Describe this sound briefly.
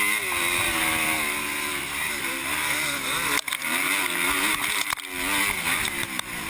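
Motocross bike engine racing around a dirt track.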